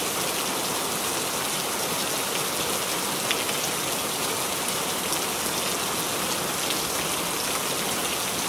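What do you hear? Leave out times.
Steady rain falling on window glass.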